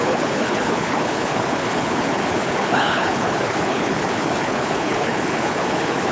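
Rushing river rapids: a steady, dense roar of white water over rocks.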